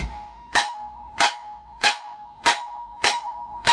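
Hammer blows on the steel shaft of an LG AEN73131403 washer clutch assembly (gearcase), seven evenly paced strikes a little under two a second. Each blow leaves the metal housing ringing with a clear tone. The part is pressed in tight and is being driven out.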